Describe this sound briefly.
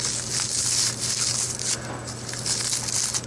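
Fingers rustling and crinkling through a bouquet of fresh flowers.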